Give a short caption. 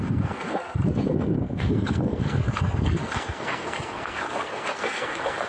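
Wind buffeting the microphone in gusts, over the wash of small waves running up a sandy beach.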